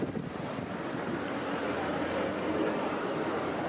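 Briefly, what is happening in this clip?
Steady road-traffic noise from a busy multi-lane city street: a continuous rush of passing cars and trucks.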